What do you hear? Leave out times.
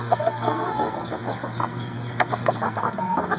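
Flock of chickens clucking as they forage, many short calls overlapping throughout.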